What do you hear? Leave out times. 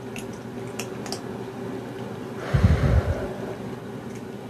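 Kittens chewing dry kibble from a bowl: scattered small crunching clicks throughout, over a steady low hum.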